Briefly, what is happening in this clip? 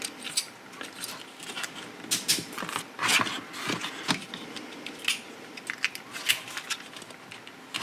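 Small screwdriver prying apart the plastic case of a server RAID controller battery pack, giving irregular plastic clicks, snaps and short scrapes as the clips give and the shell is worked open.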